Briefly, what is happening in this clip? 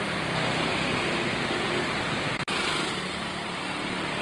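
Diesel bus engine idling steadily, a low even rumble with a hum.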